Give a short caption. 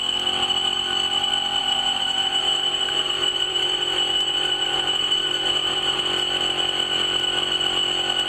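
Automatic-feed laser cloth-cutting machine running with its two laser heads cutting fabric: a steady machine hum with a constant high whine over it.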